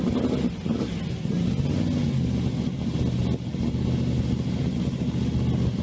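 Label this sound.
car engine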